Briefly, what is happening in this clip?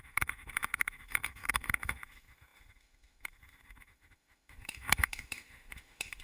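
Quick footsteps and rattling gear as a paintball player runs, in two spells of dense, irregular clicks and thuds.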